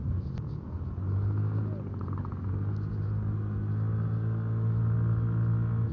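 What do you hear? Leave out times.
Yamaha motor scooter's engine running under way at a steady pace.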